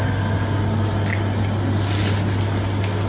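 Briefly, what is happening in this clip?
Steady low electrical hum of a kitchen motor or appliance, with a few faint light taps.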